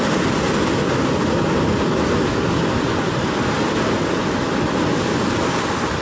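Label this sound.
ocean waves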